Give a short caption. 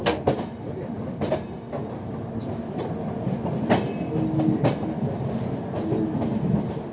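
Passenger train coach wheels clattering over rail joints and crossings, heard from an open coach doorway.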